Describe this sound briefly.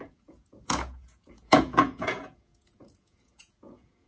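Irregular clicks, scrapes and rustles of hands wiring a young yew bonsai: bonsai wire being handled and wrapped while branches and needles move.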